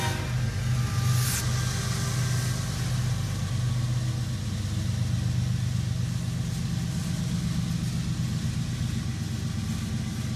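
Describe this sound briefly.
CSX freight train rolling through a grade crossing behind GE ES44AH diesel locomotives.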